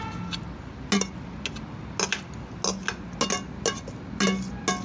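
A metal spoon clinking and tapping against a glass bowl and a stainless-steel pot as salad is scraped from the bowl into the pot. There are about ten sharp clinks at uneven intervals, starting about a second in, some ringing briefly.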